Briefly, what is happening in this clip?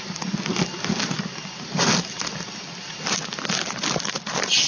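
Intermittent crackling and rustling, like dry leaf litter being disturbed.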